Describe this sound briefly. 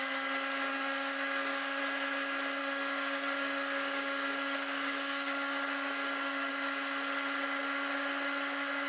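Milwaukee cordless drill spinning a small sanding drum against the powder-coated end of a motorcycle swing arm, sanding the powder coat off down to the metal.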